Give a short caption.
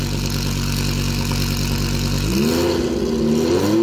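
2015 Lamborghini Huracán Super Trofeo's 5.2-litre naturally aspirated V10 idling and being blipped in quick runs of short rev blips, dropping back to idle in between.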